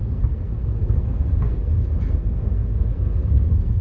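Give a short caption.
Road vehicle driving along: a steady low engine and road rumble, with a few sharp clicks or knocks.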